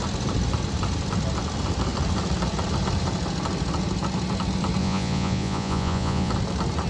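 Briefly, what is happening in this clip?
Several vintage motorcycle engines idling and running at low speed together, a dense mix of uneven beating exhausts.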